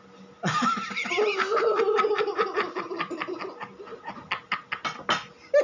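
A young girl laughing hard. It breaks out about half a second in and turns into a string of short, quick bursts toward the end.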